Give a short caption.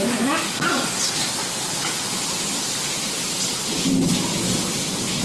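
Steady hiss of rain during a night storm.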